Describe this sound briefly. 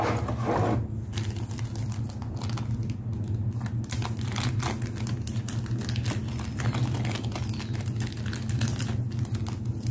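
Foil trading-card booster packs crinkling and rustling as they are pulled from a clear plastic blister tray and handled.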